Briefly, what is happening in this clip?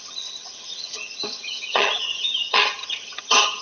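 Close handling sounds: wet rice grains pattering and clicking as they are packed by hand into a green bamboo tube, with scattered taps and rustles of dry sticks. A steady high hiss runs underneath.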